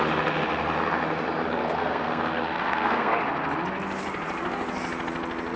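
Bell helicopter flying low past, its main rotor and turbine engine running steadily, mixed with a rally car's engine; a pitch rises about two and a half seconds in.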